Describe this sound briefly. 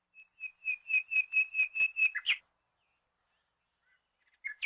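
A bird singing.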